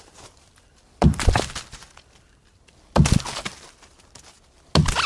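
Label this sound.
axe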